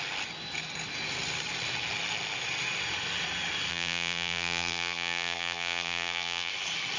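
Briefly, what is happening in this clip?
Handheld angle grinder with a thin cut-off disc cutting a steel plate.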